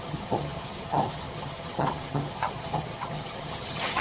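Dry-erase marker writing on a whiteboard: faint, short separate strokes with small gaps between them.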